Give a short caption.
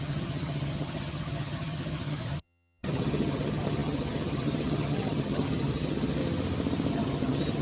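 Steady low mechanical hum under a constant wash of outdoor background noise.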